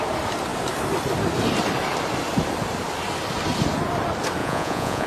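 Tsunami floodwater rushing steadily through a flooded town, carrying wreckage, with wind on the microphone and a few faint clicks in the second half.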